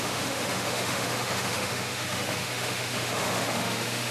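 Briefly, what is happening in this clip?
Bandit Beast Model 3680 wood grinder running steadily under load as it shreds logs: a constant low engine hum under a dense crackling and crunching of wood, with a couple of sharper cracks.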